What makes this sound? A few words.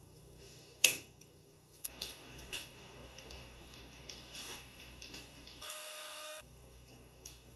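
room tone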